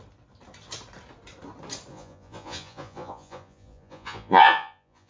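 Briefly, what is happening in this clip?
Dachshund puppies playing on a tiled floor: scattered light clicks and scuffles.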